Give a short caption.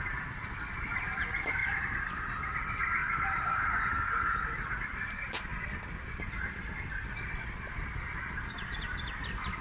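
Night chorus of frogs and insects, with a steady high chirping running under the frog calls.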